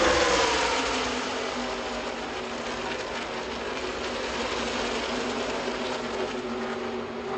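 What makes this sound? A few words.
race trucks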